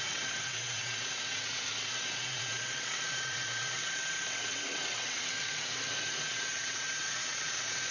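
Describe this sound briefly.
Electric rotary polisher with a buffing pad running steadily against a painted sheet-metal panel, polishing off paint overspray.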